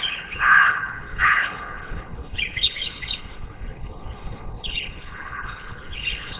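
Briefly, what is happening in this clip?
A steel spoon scrapes and stirs onions and tomatoes frying in an aluminium pot. Birds call in the background.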